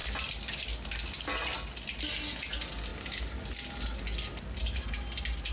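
Mutton mince kababs deep-frying in hot oil in an iron kadai: a steady crackling sizzle full of small pops.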